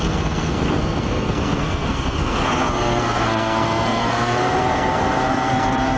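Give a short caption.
Comer two-stroke kid kart engine at racing speed, heard from onboard, its pitch climbing along the straights and dropping off into the corners.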